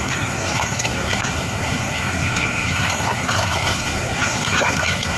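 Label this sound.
water splashing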